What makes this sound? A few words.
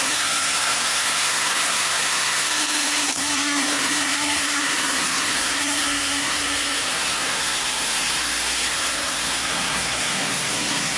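car engine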